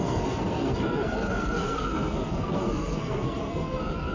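New York City subway train running in the station below, a steady rumble with a high squealing whine that slowly falls in pitch, and a second steady whine joining near the end.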